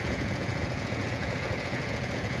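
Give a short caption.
Small engine of a concrete block-making machine running steadily, driving the machine through a belt.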